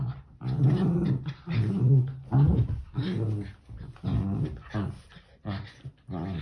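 Small dogs play-wrestling and growling: a string of short growls, about one a second.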